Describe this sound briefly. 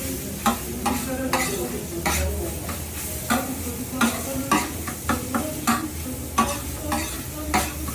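Knife blade chopping and scraping an egg and tomato filling on a hot steel griddle.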